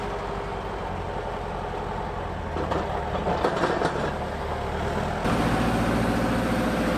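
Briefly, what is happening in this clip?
Fortschritt ZT tractor diesel engines running steadily under the load of a snow plough blade, in three takes.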